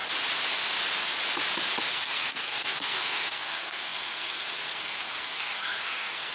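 Outdoor forest ambience: a steady high hiss typical of insects, with a handful of sharp taps and clicks about one and a half to three seconds in.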